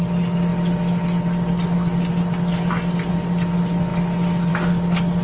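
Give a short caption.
A steady low hum, with a few soft, scattered clicks and smacks of shrimp being eaten by hand.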